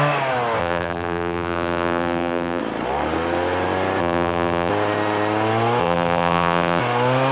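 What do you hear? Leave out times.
Stihl MS 170 two-stroke chainsaw cutting into a wooden post for carving, its engine pitch wavering under load and rising and falling as the throttle is worked. The engine drops back to a low pitch briefly several times.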